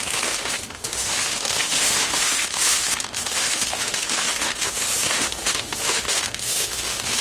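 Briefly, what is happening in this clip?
Packing paper crinkling and crumpling continuously as it is handled, with only brief pauses.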